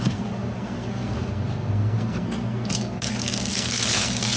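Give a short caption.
Cardboard model-kit box being opened and unpacked.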